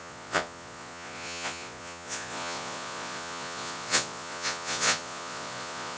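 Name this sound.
desk handling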